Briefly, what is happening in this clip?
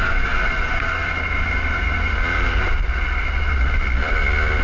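Kawasaki KDX200 single-cylinder two-stroke dirt bike engine under way, revving up and down again and again as it pulls through the gears, over a heavy low rumble.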